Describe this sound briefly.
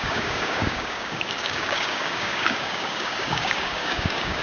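Seawater lapping and gurgling around a kayak, with scattered small splashes.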